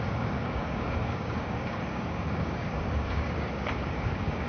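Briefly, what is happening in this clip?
Steady, high-pitched chorus of insects ringing without a break, over a constant low rushing background noise.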